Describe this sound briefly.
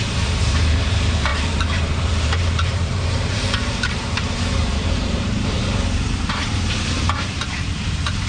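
Busy street-market ambience: a vehicle engine running close by.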